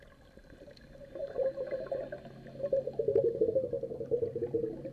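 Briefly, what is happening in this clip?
Underwater sound through an action camera's waterproof housing.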